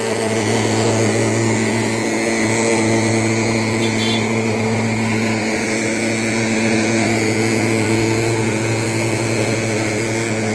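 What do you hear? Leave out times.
Handheld pulse-jet thermal fogging machine running, a loud steady buzzing drone as it pumps out thick fog.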